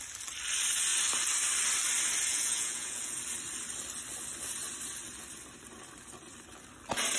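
Shredded beef, green peppers and onions sizzling in a glass casserole dish on a gas burner, with stirring; the sizzle swells about half a second in, then slowly dies down. A sharp crack sounds near the end.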